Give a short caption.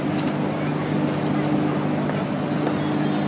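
A boat's engine running steadily, a low even drone with several fixed pitches, under the murmur of a crowd's voices.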